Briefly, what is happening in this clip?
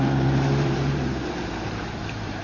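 Outboard motor of a small speedboat running under way at speed.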